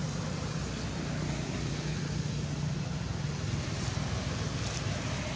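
Steady low rumble with a hiss of background noise, with no distinct events.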